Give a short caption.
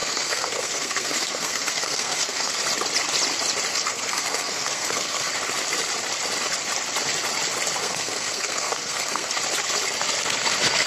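Forest ambience.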